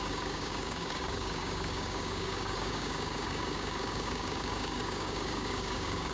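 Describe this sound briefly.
Mahindra Bhoomiputra tractor's diesel engine running steadily while the freshly serviced clutch is tried through the gears.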